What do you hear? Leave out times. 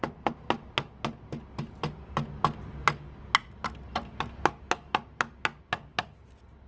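Tapping on the powered-up circuit board of a 1992 Sanyo 19-inch CRT TV to provoke an intermittent fault such as a bad solder joint and see whether the set shuts down. A few light taps come first.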